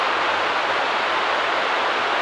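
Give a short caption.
Steady, unbroken rushing noise at an even level, like moving air or water.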